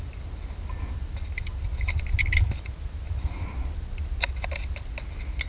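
Light metallic clicks and clinks of a Suzuki Burgman 400's rear brake caliper and pads being handled as the caliper comes off the disc. The clicks come in a cluster about one and a half to two and a half seconds in and again near the end, over a low rumble.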